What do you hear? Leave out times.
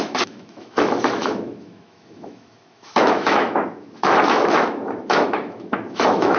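Large sheet of white paper rustling and crinkling as a cat paws and scratches at it, in about two dozen irregular bursts with short pauses between.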